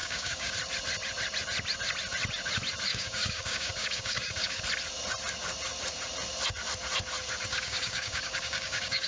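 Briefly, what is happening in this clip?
Vacuum cleaner running steadily while its narrow crevice nozzle is scrubbed back and forth over a car's cloth seat cushion, giving a rapid scratchy rasp of plastic on fabric over the motor's steady hum and suction hiss.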